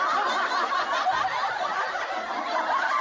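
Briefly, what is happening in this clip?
Heartbeat-like low thumps in pairs over a faint hum.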